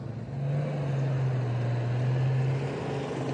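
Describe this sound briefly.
Heavy diesel construction machinery running steadily, a low hum that shifts pitch a few times.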